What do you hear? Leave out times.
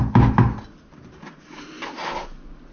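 A kitchen knife cutting a folded tortilla quesadilla on a plastic cutting board, the blade knocking on the board in short clusters of strokes. Between them come the softer clatter of the wedges and knife being set down on a plate and the counter, and quiet handling.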